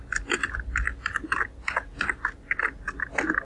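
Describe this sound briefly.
Typing on a computer keyboard: a quick, irregular run of key clicks, a few of them louder.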